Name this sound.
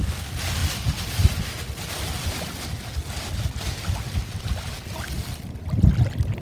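wind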